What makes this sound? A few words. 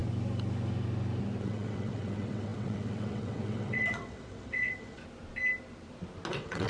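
microwave oven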